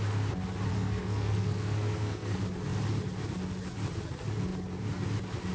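Open tour boat speeding along a river under engine power: the engine drones under a loud, steady rush of wind and water.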